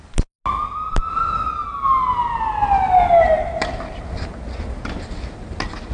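Two sharp cracks about half a second and half a second in. Then a high wailing tone climbs briefly and slides down in pitch over about two seconds. Tennis rackets strike the ball about three and a half and five and a half seconds in.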